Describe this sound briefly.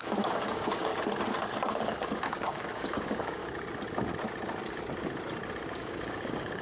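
Boat's outboard motor running steadily at low speed.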